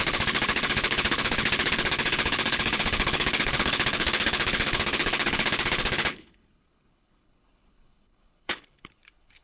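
Full-auto converted AR-15 rifle firing one long unbroken burst from a Beta C 100-round drum magazine. The fire stops about six seconds in, and a few sharp clicks follow.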